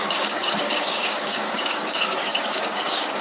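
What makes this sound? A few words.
metal parts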